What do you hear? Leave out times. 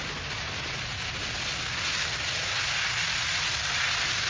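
Boeing 777 jet engines running loud during its landing roll on a wet runway, a steady rushing noise that slowly grows louder and brighter.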